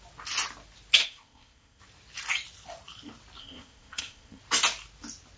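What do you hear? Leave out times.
A person chewing a mouthful of rice noodles in curry, eaten by hand: short separate mouth sounds at irregular intervals.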